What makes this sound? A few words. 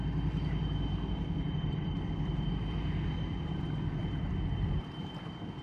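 towboat engine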